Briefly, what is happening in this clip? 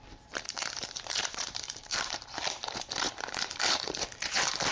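A trading-card pack's wrapper being torn open and crinkled by hand.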